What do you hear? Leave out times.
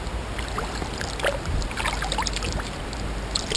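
Kayak paddle dipping into calm water.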